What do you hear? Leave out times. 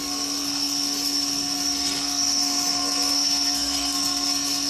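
20 HP double-chamber stoneless flour grinder with its 16-inch blower and cyclone, running steadily under load while grinding grain to flour: an even machine hum with a high whine over it.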